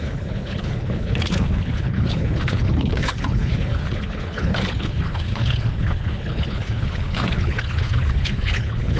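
Wind rumbling steadily on the microphone over open sea, with irregular short splashes and ticks of water against the outrigger boat.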